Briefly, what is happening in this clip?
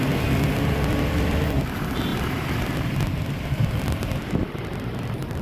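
Steady engine and road noise heard from inside a moving Tempo Traveller minibus in city traffic.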